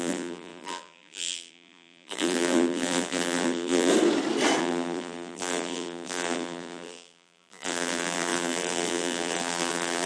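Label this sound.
RC car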